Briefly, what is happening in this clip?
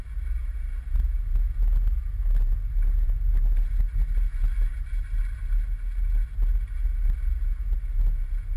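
Jeep Wrangler JK driving slowly over a rough snowy dirt trail, heard from a hood-mounted camera as a steady, deep rumble of engine and wind. Scattered knocks and rattles come from the bumps of the trail.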